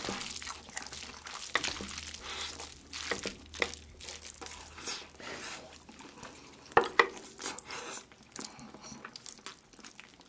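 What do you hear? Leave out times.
Close-miked wet eating sounds: biting and chewing sauce-glazed fried chicken and slurping and chewing black-bean-sauce instant noodles, full of small sticky smacks and clicks.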